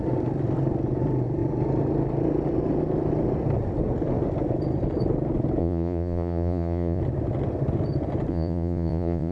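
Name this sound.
motorcycle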